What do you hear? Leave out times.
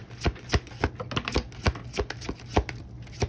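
A deck of large oracle cards being shuffled by hand.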